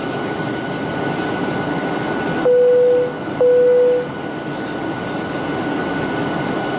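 Steady cabin drone of a Boeing 737-900ER airliner in flight, engine and airflow noise heard from a window seat. About two and a half seconds in, two identical chime tones at the same pitch sound one after the other, each lasting under a second: the cabin chime system.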